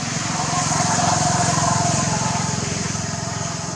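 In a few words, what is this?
vehicle engine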